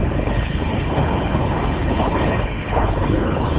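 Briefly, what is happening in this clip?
Fishing boat's engine running with a steady drone, under wash and wind noise.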